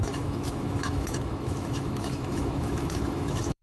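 Steel spoon stirring fox nuts (makhana) in a nonstick kadhai with a little ghee, giving scattered light clinks and scrapes as they are lightly roasted, over a steady low hum. The sound cuts out briefly near the end.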